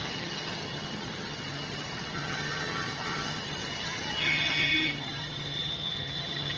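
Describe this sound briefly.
Road traffic running steadily, with motorcycles and auto-rickshaws passing, and vehicle horns tooting several times.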